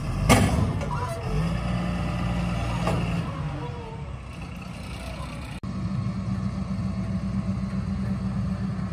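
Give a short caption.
Dump truck engine running steadily while its raised bed tips a load of red oak and pine logs.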